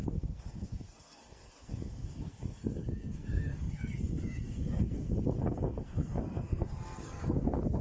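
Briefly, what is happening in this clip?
Water gushing from a pipe into a fiberglass tank, with wind buffeting the microphone in uneven gusts.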